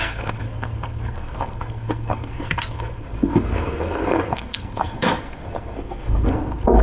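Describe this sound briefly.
Close-up eating sounds: chewing and biting with scattered small clicks and crunches.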